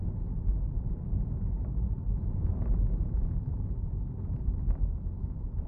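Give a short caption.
Car driving on a city road heard from inside the cabin: a steady low rumble of engine and tyres, with scattered knocks and rattles.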